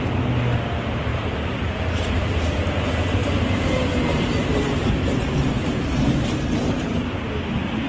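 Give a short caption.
A V3A-93 CH PPC articulated tram running on street rails, its motor whine falling in pitch as it slows.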